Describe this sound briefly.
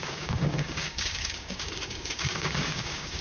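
Dried pasted gym chalk block being crushed: crisp crunching and crackling.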